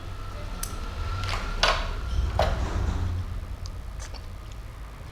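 Scissors snipping open a plastic jelly-candy tube: four sharp snips and crinkles in the first three seconds, then a few fainter clicks.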